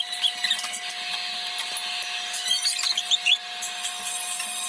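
A metal fork scraping and clinking against a ceramic plate while picking up rice, with short squeaks of metal on ceramic, over a faint steady hum.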